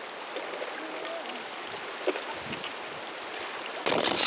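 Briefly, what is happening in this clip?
Nordic skates gliding and scraping over natural lake ice, with many sharp clicks from ski-pole tips striking the ice.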